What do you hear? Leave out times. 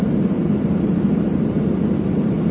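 Steady cabin noise inside an Embraer ERJ-145 regional jet on its approach: rushing air and the even hum of its twin rear-mounted Rolls-Royce AE 3007 turbofans.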